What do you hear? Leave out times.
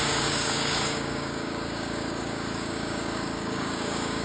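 Pressure washer's small engine running steadily, with the hiss of high-pressure water under a rotary surface cleaner on concrete.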